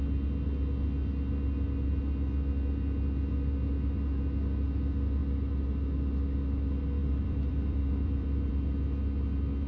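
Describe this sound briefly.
Airbus A320 cabin noise in flight, climbing through cloud: the engines and rushing air make a loud, steady deep rumble with constant humming tones over it.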